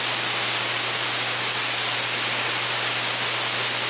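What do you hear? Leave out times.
Steady rain pattering on a porch roof: an even wash of sound with no breaks.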